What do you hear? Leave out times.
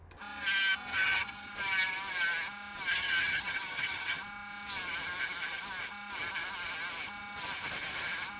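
Parting tool cutting a groove into a spinning green sycamore blank on a wood lathe to part off the lid section.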